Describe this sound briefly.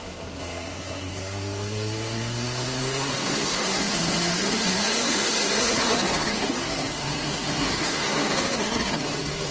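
Nissan RB25DET Neo turbocharged straight-six engine driving under load, heard through a microphone in the engine bay.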